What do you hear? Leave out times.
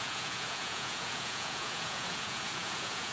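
Shiraito Falls: many thin streams of water falling down a mossy rock face onto rocks and into a shallow pool, giving a steady, even rush of water.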